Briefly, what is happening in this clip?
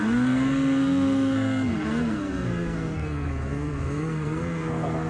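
Snowmobile engine running hard.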